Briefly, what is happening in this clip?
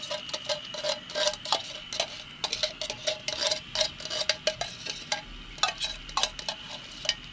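A metal spoon clinks and scrapes against a tin can and a cooking pot, many quick clicks, as thick condensed milk is spooned out of the can into a pot of glutinous-rice porridge and stirred. A steady high whine runs underneath.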